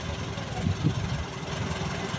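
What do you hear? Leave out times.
Transit concrete mixer truck's diesel engine running steadily at a distance while its drum turns and discharges concrete down the rear chute, over a steady hiss. Irregular low thumps come and go several times.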